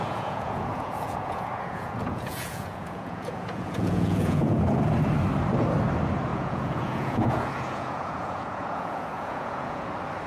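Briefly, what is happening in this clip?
Road traffic crossing a highway bridge: swells of tyre and engine noise as cars go by, with several sharp knocks as car tyres hit the deck's expansion joint.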